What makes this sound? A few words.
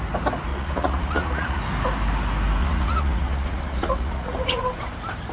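chickens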